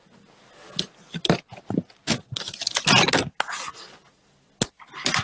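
Phone handled close to its microphone as it is picked up: a run of sharp clicks and knocks with rubbing and rustling, starting about a second in.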